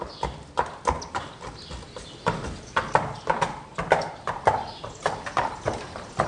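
Horse's hooves striking concrete in a steady clip-clop as it is ridden, about three hoofbeats a second, a little fainter for a moment early on.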